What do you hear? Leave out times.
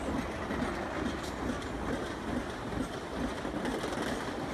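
Amtrak Cascades Talgo passenger train approaching and passing close by at speed.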